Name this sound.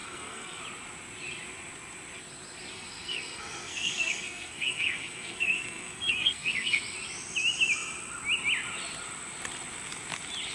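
songbird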